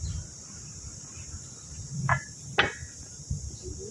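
A steady, high-pitched chorus of insects shrilling in the trees. About two and a half seconds in, two sharp knocks come half a second apart, the second louder.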